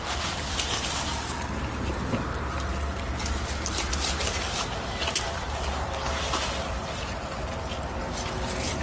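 Outdoor background: a steady low rumble with faint scattered rustles and a few light ticks, as of someone moving about among dry straw mulch in a garden.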